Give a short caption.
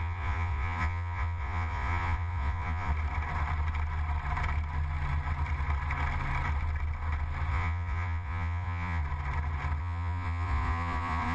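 Gilera Runner 180 scooter's two-stroke single-cylinder engine running steadily at cruising speed, heard from on board.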